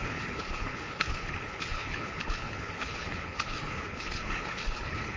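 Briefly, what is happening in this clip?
A horse galloping on grass, heard from the rider's helmet camera: a steady rush of wind over the microphone, with low thuds of hoofbeats and irregular sharp clicks.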